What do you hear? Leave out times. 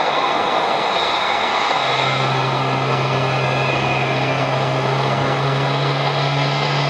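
Airbus A320-family jet airliner running during pushback: a steady jet roar with a high, even whine.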